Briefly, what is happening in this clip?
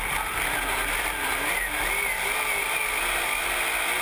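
Dirt late model's V8 engine heard from inside the cockpit at racing speed, its pitch rising and falling repeatedly as the car goes on and off the throttle around the dirt oval.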